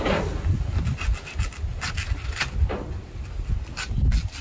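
A kitchen knife scraping and shaving along the midrib of a banana leaf: a quick, irregular run of short scraping strokes, with a dull thump about four seconds in.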